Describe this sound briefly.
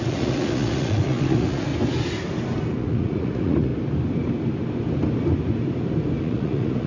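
A Sonny's tunnel car wash heard from inside the car: cloth brushes and water spray working over the body and windshield in a loud, dense wash of noise.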